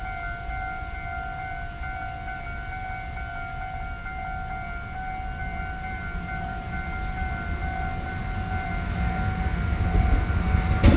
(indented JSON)
{
  "title": "Zhuangjing Rd., Neili, Zhongli City - Train traveling through",
  "date": "2013-09-16 12:38:00",
  "description": "Train traveling through, Sony PCM D50 + Soundman OKM II",
  "latitude": "24.97",
  "longitude": "121.25",
  "altitude": "120",
  "timezone": "Asia/Taipei"
}